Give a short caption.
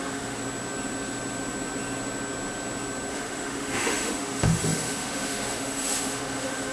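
Steady background hum.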